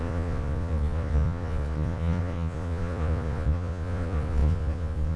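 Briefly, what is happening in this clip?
Steady low buzzing drone of road and engine noise inside a car cabin as the car rolls slowly.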